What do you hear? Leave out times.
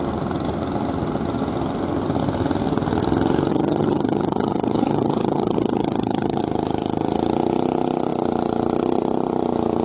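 Fishing boat engines running steadily as several small outrigger boats and larger fishing boats motor through the surf.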